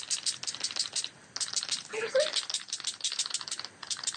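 Finger-pump spray bottle of Distress Oxide ink spray pumped in quick succession, a run of short hissing spurts of mist at about five a second, with a brief pause about one and a half seconds in.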